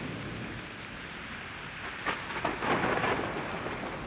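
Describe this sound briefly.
Rain falling in a steady hiss.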